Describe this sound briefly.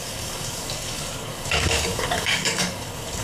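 A thin stream of water running from a kitchen tap into a stainless-steel sink, with scattered sharp clicks and clinks of mussel shells and kitchen scissors being handled as the mussels are cleaned. The clicks come in short clusters and are louder than the running water.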